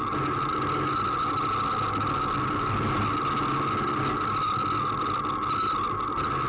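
Motorcycle engine running steadily at an unchanging pitch while riding, with a constant high drone and rushing noise over it.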